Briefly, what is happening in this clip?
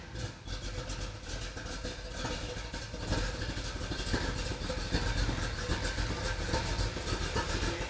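A car door shuts.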